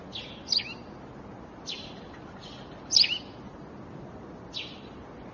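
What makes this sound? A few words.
filling machine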